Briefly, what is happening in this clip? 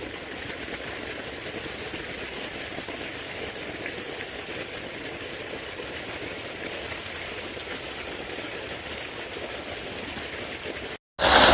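Irrigation water flowing steadily along furrows, an even soft rush.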